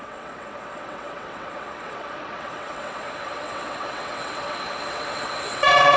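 Freight train approaching, its rolling noise growing steadily louder. About five and a half seconds in, the lead Pacific National NR class diesel locomotive sounds its multi-note horn, suddenly and very loudly, holding it to the end.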